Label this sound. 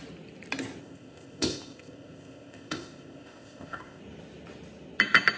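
spatula on pan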